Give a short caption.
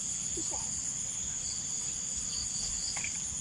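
Insects chirring in a faint, steady high trill.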